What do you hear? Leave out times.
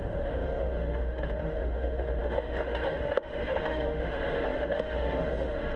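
Steady rumbling ride noise from the handlebars while riding along a snowy, slushy road: tyre noise, wind and rattle, with no rise or fall in pitch.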